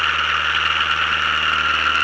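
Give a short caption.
The Lycoming O-290 four-cylinder engine and metal McCauley propeller of a homebuilt light aircraft, heard from outside under the wing. It runs low and steady while taxiing.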